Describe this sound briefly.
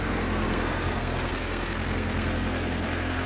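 Early biplane's propeller engine droning steadily in flight.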